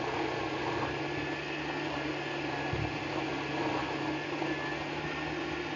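Electric mixer grinder running steadily, its stainless steel jar whipping egg whites and oil into thick mayonnaise.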